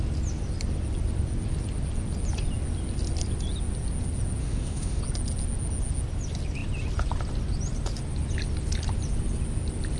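Outdoor ambience: a steady low background rumble, with short bird chirps scattered throughout.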